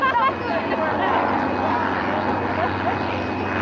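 Boeing 747 jet engines running steadily as the airliner taxis: an even rushing roar with a faint high whine over it.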